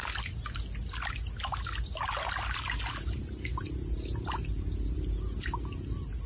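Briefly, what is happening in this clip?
Pond water splashing and trickling, with many small scattered clicks and taps.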